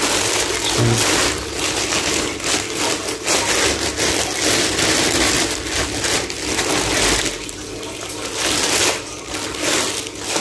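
Thin clear plastic packaging bag crinkling and rustling unevenly as hands handle it and pull a folded mesh landing net out of it.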